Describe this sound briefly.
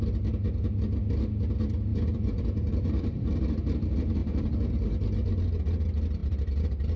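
Vintage muscle car's engine started, heard from inside the cabin.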